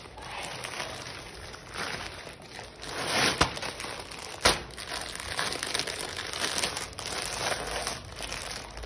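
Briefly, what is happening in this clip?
A plastic courier mailer wrapped in packing tape being torn open by hand: continuous crinkling of plastic film with irregular sharp rips and crackles.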